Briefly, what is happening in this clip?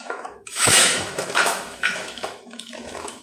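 A Beyblade Burst top, Bloody Longinus, clicking into its launcher.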